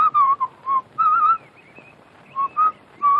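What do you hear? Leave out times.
A person whistling a tune in five short phrases with brief gaps between them, the pitch wavering up and down.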